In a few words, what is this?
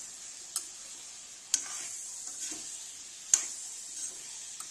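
frying food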